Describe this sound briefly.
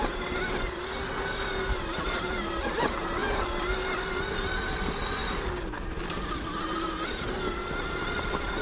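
Throne Srpnt 72-volt electric dirt bike's motor whining, its pitch rising and falling with throttle and speed, over a low rumble.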